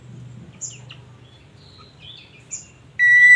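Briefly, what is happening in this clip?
Caged black-naped oriole calling.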